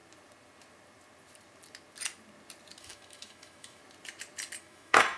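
Small metallic clicks and scrapes of a pick turning the discs inside a cheap disc-detainer padlock, followed near the end by two loud metal clacks as the lock comes open.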